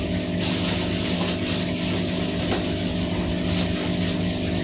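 Steady mechanical hum of an aquarium's submersible water pump with a hiss of bubbling water from the aeration stream.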